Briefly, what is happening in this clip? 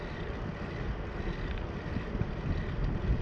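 Bicycle riding over a concrete deck with wind buffeting the microphone: a steady low rumble of wind and rolling tyres.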